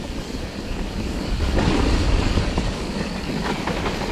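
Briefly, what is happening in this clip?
Mountain bike rolling down a dirt forest trail: a steady rumble of tyres on dirt and wind on the microphone, with a few light clicks and knocks from the bike over the bumps.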